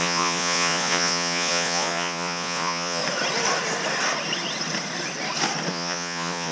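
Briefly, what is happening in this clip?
Electric RC buggies racing on a dirt track, their motors whining in many short rising and falling sweeps over a steady hiss, with people talking in the background.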